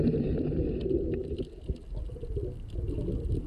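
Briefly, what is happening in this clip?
Muffled underwater noise picked up through a camera's waterproof housing: an uneven low rumble and swish of moving water.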